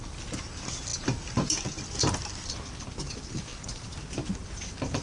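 Irish setter puppies eating and jostling on a wooden deck: a patter of small, irregular taps and clicks from claws on the boards and the metal feeding pan, with a sharper knock about one and a half seconds in and another about half a second later.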